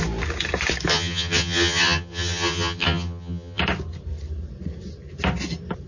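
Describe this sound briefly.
Kitchen knife knocking on a wooden cutting board as strawberries are hulled: about ten sharp knocks at irregular intervals, with stretches of soft rustling between them.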